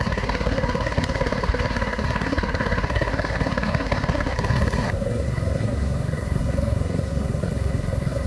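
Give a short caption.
A 2013 Yamaha 8 hp four-stroke two-cylinder outboard, fitted with a 9.9 hp carburetor, running steadily out of the water while a screw on the carburetor is adjusted.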